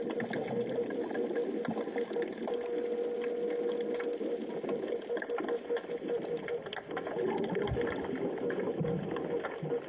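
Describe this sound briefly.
Underwater ambience heard through a camera's waterproof housing: a steady hum under a constant haze, dotted with many scattered crackling clicks.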